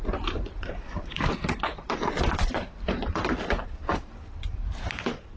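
Irregular knocks and clicks from people moving about inside an old railway carriage clad in sheet metal, with a few low thuds among them.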